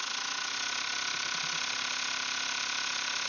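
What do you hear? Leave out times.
Baby Lock Enterprise multi-needle embroidery machine running, stitching rapidly and steadily.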